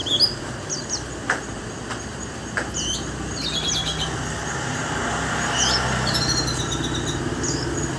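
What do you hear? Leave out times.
Orange-headed thrush (anis merah) singing high chirping phrases and a long run of quick repeated notes.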